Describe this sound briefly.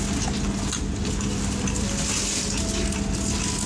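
Wooden skewers of sauced food being handled and lifted from a tray: scattered light clicks and rustles over a steady low hum.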